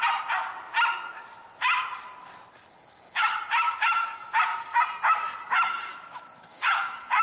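A dog barking as it runs, in bursts: three spaced barks, a pause of about a second, then a quick run of barks at about three a second, and two more near the end.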